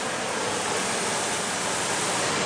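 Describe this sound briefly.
Steady, loud rushing hiss of a flame-spray metalizing gun's gas and air jet spraying metal onto a lathe-turned motor shaft.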